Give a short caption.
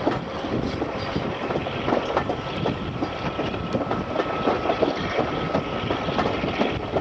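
Diesel-hauled passenger train heard from an open carriage window on a curve: wheels clicking over rail joints.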